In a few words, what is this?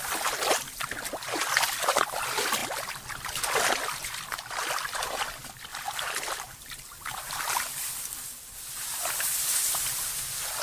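footsteps in mud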